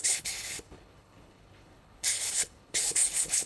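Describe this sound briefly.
Compressed-air blow gun firing about six short blasts of hiss into freshly tapped screw holes, clearing out the swarf. The first two blasts are separate, the rest come close together.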